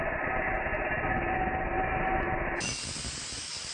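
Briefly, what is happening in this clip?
Metabo angle grinder with a diamond cup wheel grinding wet stone: a steady motor whine over a coarse grinding rasp.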